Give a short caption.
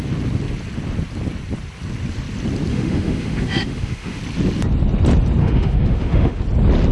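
Wind buffeting the microphone: a loud, low rumble that swells and eases in gusts.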